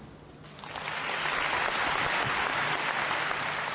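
Audience applauding, swelling up about a second in and easing off near the end.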